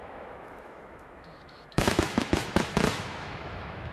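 Fireworks salute shells going off: a low rumble, then about two seconds in a rapid volley of about ten sharp bangs within a second, with a lingering rumble after.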